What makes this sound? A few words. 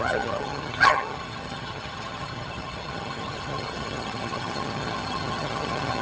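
crossing bell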